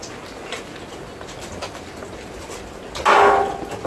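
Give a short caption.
Kittens scampering on a concrete floor: faint, scattered patter of small paws.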